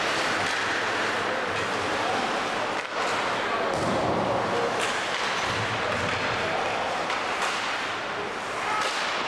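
Ice hockey game: a steady din of crowd and rink noise with several sharp knocks and thuds of sticks, puck and boards.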